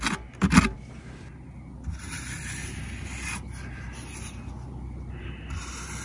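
Broad steel taping knife scraping and smoothing wet mortar mix on a board, in long strokes of about two seconds each.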